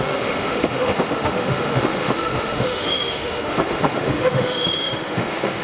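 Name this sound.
train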